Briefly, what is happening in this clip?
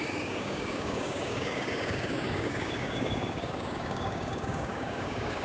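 Road traffic noise from a busy city road heard from a moving vehicle, with wind rushing over the microphone and motorcycles and cars running alongside.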